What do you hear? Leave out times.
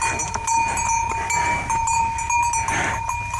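A yoked pair of water buffaloes hauling a straw-laden cart through mud, with a steady high ringing and frequent light clinks from the team and its cart.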